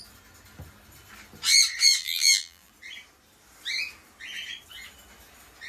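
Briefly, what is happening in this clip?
Caged parrots calling: short squawks and chirps in scattered bursts.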